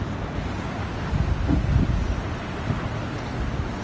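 Wind buffeting the microphone: an uneven low rumble that swells louder between about one and two seconds in.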